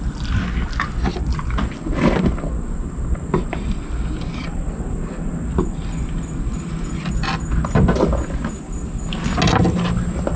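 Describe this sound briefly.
A fillet knife and hands working yellow jack fillets on a plastic fish-cleaning table: scattered soft taps and scrapes.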